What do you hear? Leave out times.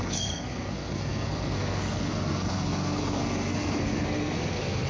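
Diesel trucks and cars rolling past slowly in a line with their engines running.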